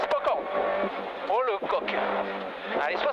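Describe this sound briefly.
Renault Clio Ragnotti N3 rally car's two-litre four-cylinder engine running hard at speed, heard inside the cabin, with sharp knocks now and then.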